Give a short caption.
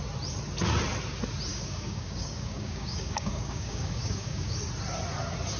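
Outdoor ambience.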